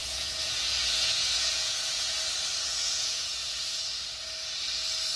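Norfolk & Western 611, a class J 4-8-4 steam locomotive, hissing steam steadily, the hiss swelling and easing every couple of seconds.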